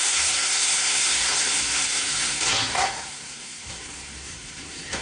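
Chicken broth poured into a pot of hot butter and garlic, sizzling hard. About three seconds in, a couple of sharp knocks as the small pot is set down on the stove grate, and the sizzling drops to a quieter simmer.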